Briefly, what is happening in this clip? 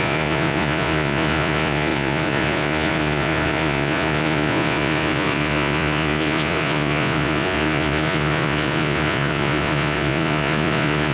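Steady hum of aquarium equipment, pumps running without change.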